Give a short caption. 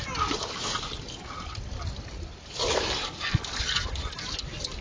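Hands splashing lightly in shallow muddy water, with faint voices in the background.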